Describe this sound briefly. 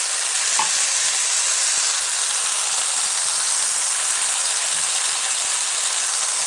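Shredded cabbage, carrots and canned sardines in tomato sauce sizzling steadily in a hot wok as they sauté, with a few light clicks of the spatula.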